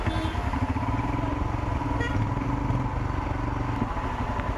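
Royal Enfield Himalayan's single-cylinder engine running at low speed as the motorcycle rolls in slowly, with its note changing about three and a half seconds in as the rider eases off.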